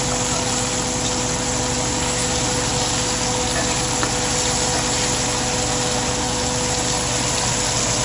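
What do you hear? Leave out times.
Smelts sizzling steadily in hot oil in a cast iron skillet, over a steady low hum.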